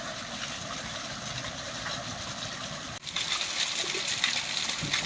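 Water trickling and running in a steady hiss. It turns louder and brighter at an abrupt break about two and a half seconds in.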